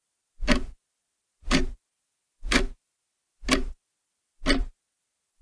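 Evenly spaced ticks, one about every second, six in all, with silence between them.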